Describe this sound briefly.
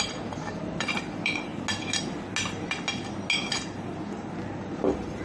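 A spoon clinking and scraping against a ceramic plate and bowl while dry ingredients are tipped in and stirred into warm water to dissolve the yeast.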